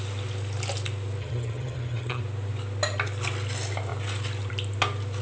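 Water poured from a steel vessel into a clay pot of sautéed onions and garlic near the start, then a wooden spatula stirring the broth and knocking against the clay pot a few times, over a steady low hum.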